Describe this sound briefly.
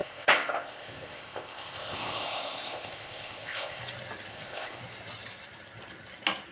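Wooden spatula stirring thin, freshly watered gravy in a steel kadhai: liquid sloshing.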